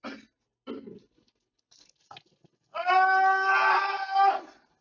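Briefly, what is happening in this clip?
Two short coughs or breaths.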